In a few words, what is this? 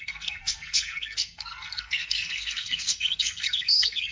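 budgie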